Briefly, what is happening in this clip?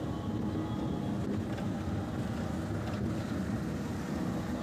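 Steady, dense din of a busy indoor shopping mall.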